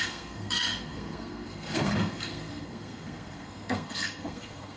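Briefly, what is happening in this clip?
Fork and spoon clinking and scraping against a plate as food is cut and picked up: a handful of short, separate clinks.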